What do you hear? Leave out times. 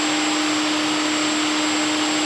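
Homemade plywood spindle sander running steadily with a constant motor hum.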